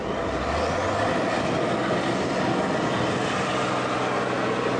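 Tatra 813 eight-wheel trial truck's diesel engine revving hard under load, swelling over the first second and then holding steady, with a faint whine rising in pitch at the start.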